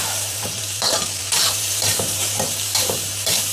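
Metal spatula scraping and stirring in a wok, about two strokes a second, over the sizzle of green ranti (black nightshade) berries frying in oil with pounded shrimp paste. A low steady hum runs underneath.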